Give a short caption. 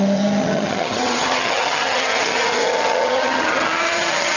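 Rally car engines revving hard, rising and falling in pitch through gear changes, with one long climb in pitch under acceleration.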